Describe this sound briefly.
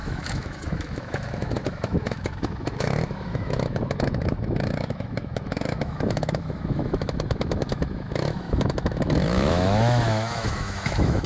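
Beta trials motorcycle engine being blipped and revved in short, uneven bursts as the bike is ridden slowly over rocks.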